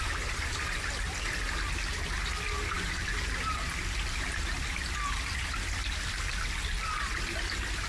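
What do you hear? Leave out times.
A small woodland brook babbling softly and steadily.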